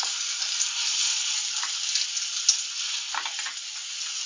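Urad-and-moong dal vadas deep-frying in hot oil: a steady high sizzle, with a few short clicks through it.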